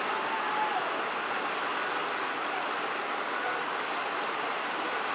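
Steady outdoor background hiss, with a few faint, short bird chirps, the clearest near the end.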